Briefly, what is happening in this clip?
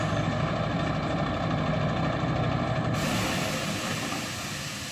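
Diesel engine of a MAN EfficientLine 2 tractor unit running steadily as the articulated truck reverses slowly onto a loading dock.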